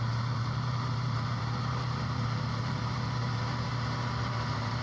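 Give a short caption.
Massey Ferguson 385 tractor's four-cylinder diesel engine running steadily under load, driving a PTO wheat straw chopper as it chops and blows straw.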